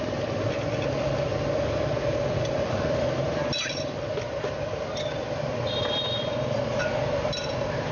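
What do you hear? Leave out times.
A steady mechanical drone, with a few sharp knocks and clinks of a metal strainer and utensils against steel pots and ceramic bowls.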